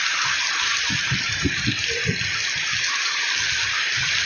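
Steady hiss of heavy monsoon rain and rushing floodwater, with uneven low rumbling underneath.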